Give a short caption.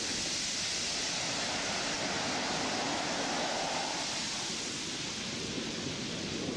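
Crushed-rock ballast pouring out of a tipped side-dump railway car over a steady low rumble.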